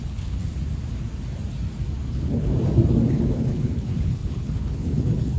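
Heavy rain with rolling thunder, the low rumble swelling about two and a half seconds in.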